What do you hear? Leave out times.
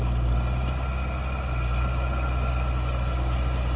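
Heavy diesel engine of earthmoving machinery running steadily, its note swelling slightly now and then.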